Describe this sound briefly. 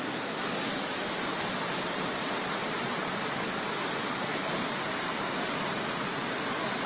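Flash-flood water rushing in a fast torrent, a steady roar of churning water.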